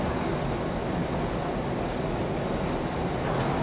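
Steady engine and road noise inside a Scania truck cab while driving: a low, even rumble that holds the same level throughout.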